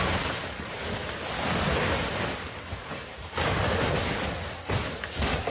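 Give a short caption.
Rustling and handling noises.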